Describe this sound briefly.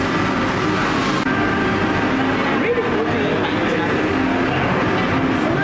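Busy restaurant din: many indistinct voices talking at once over a steady hum.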